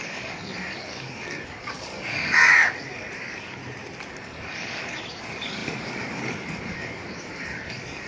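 Crows cawing as a flock gathers to feed: one loud caw about two seconds in, with fainter caws scattered through the rest.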